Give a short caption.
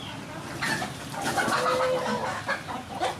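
Water sloshing and splashing as small freshwater fish are rubbed and rinsed by hand in a metal bowl, with birds calling in the background.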